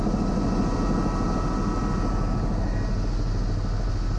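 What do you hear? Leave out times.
Helicopter engine and rotor running steadily in cruise, heard from inside the cabin as a loud, even drone with a deep hum and a few steady whining tones.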